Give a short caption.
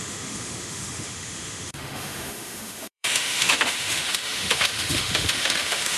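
Heavy rain pouring down on pavement and cars, a steady dense hiss.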